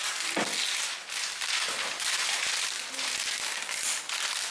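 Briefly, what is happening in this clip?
Wrapping paper being torn off a boxed present by hand, crinkling and ripping in irregular bursts.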